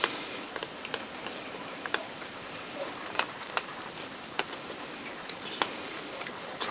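Cats eating food from sachets, with irregular short clicks of chewing and licking over a steady hiss.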